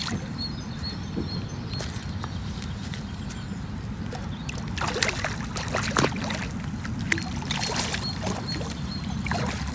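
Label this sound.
fish splashing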